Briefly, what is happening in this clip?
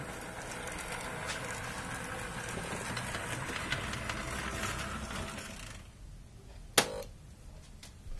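HO scale model diesel locomotive running along the track.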